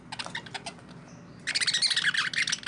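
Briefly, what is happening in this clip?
Budgerigars chirping: a few short chirps.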